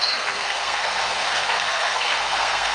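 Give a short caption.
Steady rushing, water-like hiss, with a few faint brief chirps or voices over it.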